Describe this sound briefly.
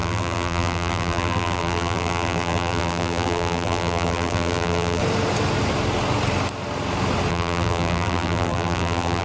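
International Harvester 886 tractor's six-cylinder diesel engine running steadily as the tractor is driven.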